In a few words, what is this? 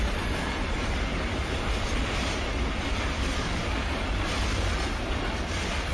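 train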